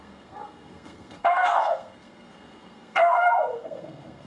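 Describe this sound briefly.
Small dog giving a few short, quiet yips.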